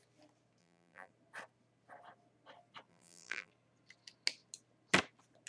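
Sharpie fine point felt-tip pen writing on paper: short, irregular, faint scratchy strokes. A single sharp click about four and a half seconds in.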